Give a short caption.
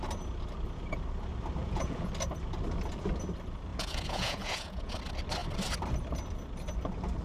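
A 4x4 driving slowly along a rough stony track, with a steady low engine and drivetrain rumble and the noise of tyres on gravel.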